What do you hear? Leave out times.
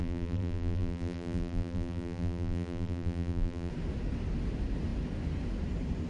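Cabin noise of a 1967 Ford Mustang cruising: its 200 cubic inch inline six running steadily on a freshly rebuilt Holley 1940 one-barrel carburetor, under a steady rumble of road and wind noise.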